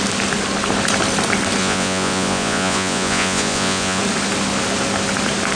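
Vegetable cutlets deep-frying in hot oil: a steady bubbling sizzle with scattered small pops and crackles.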